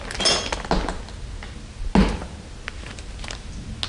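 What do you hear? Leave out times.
Several short, sharp metallic clinks and knocks from parts being handled.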